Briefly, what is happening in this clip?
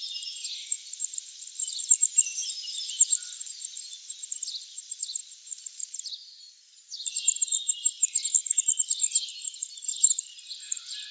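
Goldcrest nestlings begging in a dense, shrill chatter of very high, rapid notes.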